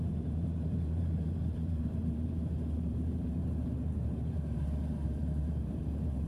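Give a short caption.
Motorcycle engine running steadily at low road speed, heard from on board the moving bike.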